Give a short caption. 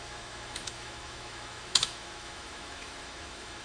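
A few isolated computer keyboard clicks.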